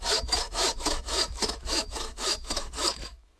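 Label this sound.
bow saw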